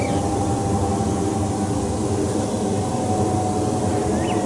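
Steady jet noise from a Boeing 777-200 freighter's two engines passing overhead, with a faint tone that slowly falls in pitch. A bird chirps at the start and again near the end.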